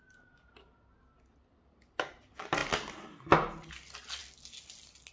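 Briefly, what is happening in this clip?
Anti-static plastic bag crinkling and rustling as it is handled.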